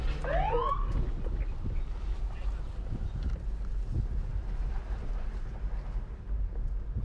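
2009 Ford Crown Victoria Police Interceptor driving slowly, heard from inside the cabin: a steady low rumble of the engine and road. A short rising whoop sounds about half a second in.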